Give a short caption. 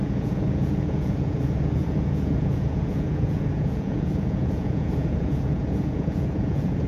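Heavy truck's diesel engine running steadily at low speed, heard from inside the cab as a low drone.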